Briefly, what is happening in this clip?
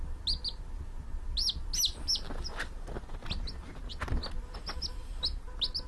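A baby chicken chick peeping.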